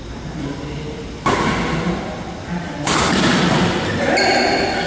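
Badminton rackets hitting a shuttlecock during a rally, two sharp strikes about a second and a half apart that echo in the hall, with a brief high-pitched sound near the end.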